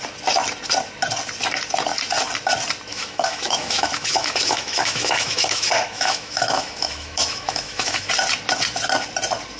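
Dry masala of cornflour and ground spices being mixed in a stainless steel bowl: a quick, uneven run of scrapes and clinks against the steel, a few strokes a second.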